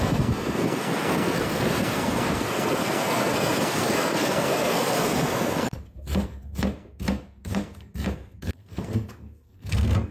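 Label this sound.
waves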